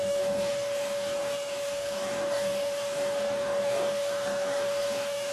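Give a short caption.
Vacuum cleaner running steadily, a high motor whine over rushing air, as its nozzle sucks concrete drilling dust out of freshly drilled bolt holes.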